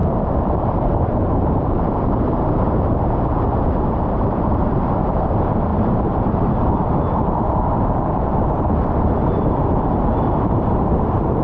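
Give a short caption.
A car driving at a steady speed: continuous low road and tyre rumble with engine noise, even and unchanging throughout.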